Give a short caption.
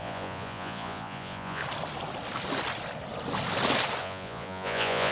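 Dragon boat paddles splashing in the water as the crew strokes past, under wind noise on the microphone.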